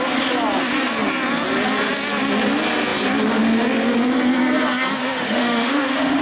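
Several 1600-class autocross buggy engines running hard at high revs, their pitches wavering up and down and overlapping as the cars race past on dirt.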